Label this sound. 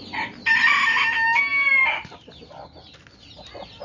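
chickens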